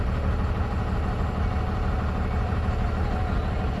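Loaded truck's diesel engine idling steadily, a low even hum.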